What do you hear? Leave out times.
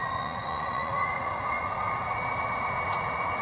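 The train brake sound of a TCS WOW Sound decoder in a Bachmann HO GP35, played through the model's small onboard speaker as the locomotive slows to a stop.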